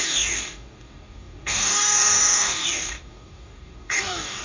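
Braun hand blender motor switched on in short bursts: each time the whine rises as it spins up, holds for about a second, then falls away as it coasts down, three times over.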